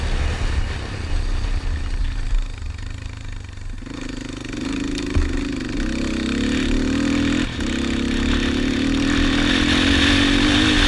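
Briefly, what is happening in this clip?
Yamaha Raptor 250 quad's single-cylinder four-stroke engine at racing revs, its pitch dropping back in steps at each gear change.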